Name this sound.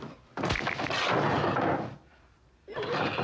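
hammer blow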